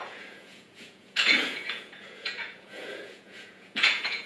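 A pair of dumbbells clinking and rattling as they are lifted from the floor to overhead in repeated reps, with a louder burst about a second in and again near the end.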